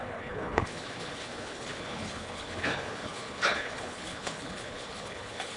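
Steady hiss of rain mixed with wet snow falling, with scattered ticks and taps of drops landing. There is a sharp tap about half a second in, and louder taps around two and a half and three and a half seconds in.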